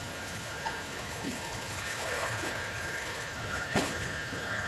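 Wind rumbling on the microphone, under a steady high-pitched hum, with a brief sharp sound about three and a half seconds in.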